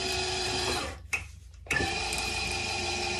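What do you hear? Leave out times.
Electric motor of an ElectroPress bath bomb press whining steadily as it drives the press.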